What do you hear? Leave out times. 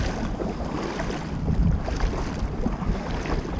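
Wind buffeting the microphone over a steady rush of flowing river water.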